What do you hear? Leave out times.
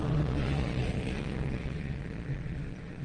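Road traffic.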